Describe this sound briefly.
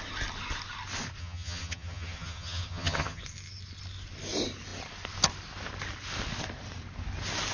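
Handling noise from a spinning rod and reel: irregular rustling and scuffing.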